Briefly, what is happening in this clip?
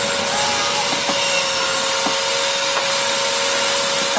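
Electric drill mounted in a stand running steadily with a high motor whine, drilling small holes in wooden belt pieces; the pitch dips slightly now and then as the bit takes load.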